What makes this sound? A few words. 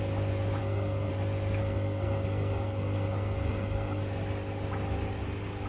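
aquarium pump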